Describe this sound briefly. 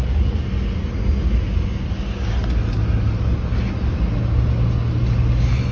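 Airliner taxiing after landing, heard from inside the cabin: a steady low rumble of the jet engines and the wheels rolling on the taxiway.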